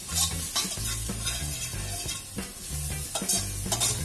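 A metal spatula scraping and stirring round a wok in repeated strokes, over the sizzle of sliced shallots, garlic and chilies frying in a little oil. They are being stir-fried until slightly dry.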